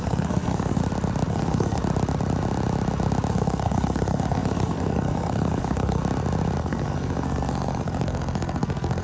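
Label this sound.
minibike engine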